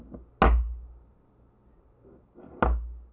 Sound effects > Objects / House appliances
FOODGware-Blue Snowball Microphone, CU Pint Glass, Knock Over, No Liquid Spill, Pick Up, Bar Nicholas Judy TDC
A pint bar glass knocking over without liquid spilling and picking up.
Blue-brand, Blue-Snowball, knock-over, pint, bar, pick-up, foley, glass